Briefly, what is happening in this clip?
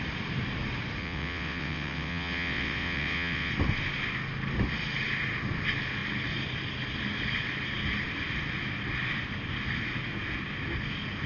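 Motorboat engine running steadily at low speed, with wind on the microphone and water hissing along the hull.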